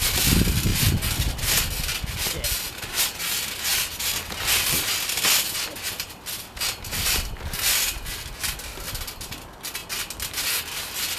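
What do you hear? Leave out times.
Rustling, rubbing noise on the camera's microphone that swells and fades unevenly throughout.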